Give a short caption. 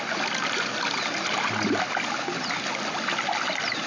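Small, irregular splashes and trickling water as fish swirl and break the surface of a pond around a float.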